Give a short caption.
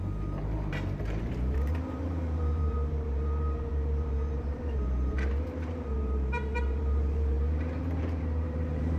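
Forklift driving along with a steady drive hum whose pitch rises and falls with its speed.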